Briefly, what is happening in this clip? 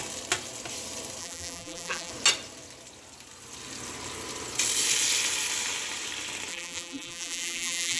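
Food sizzling in a hot pan, with frequent sharp clicks and knocks throughout.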